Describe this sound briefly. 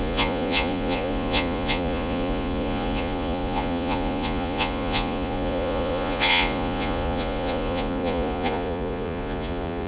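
Light hammer taps on a red-hot steel staple being shaped on the anvil horn and face: a dozen or so sharp, irregular ticks.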